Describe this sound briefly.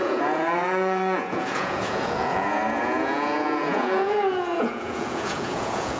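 Holstein dairy cows mooing.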